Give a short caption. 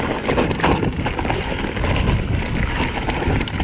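Mountain bike descending a dirt singletrack trail at speed: tyres rolling over dirt and roots, with the bike's frame and parts rattling and clattering continuously over the bumps.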